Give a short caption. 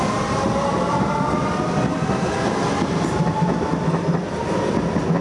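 Metro train at the station platform: a steady rumble with a faint whine that slowly falls in pitch.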